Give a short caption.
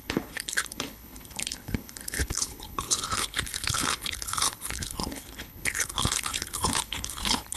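Close-miked chewing of dried fig: sticky, squishy mouth sounds dotted with small crunches of the fig's seeds.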